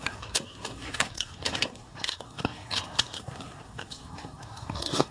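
Close-up eating sounds from a bowl of beef noodle soup: chewing and biting food, a steady string of short wet clicks and smacks.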